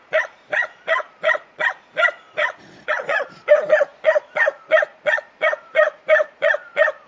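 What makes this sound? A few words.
dog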